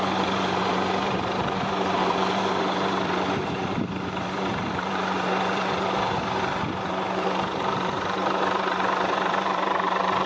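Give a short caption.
Search-and-rescue helicopter hovering: a steady sound of engines and rotors with a constant hum.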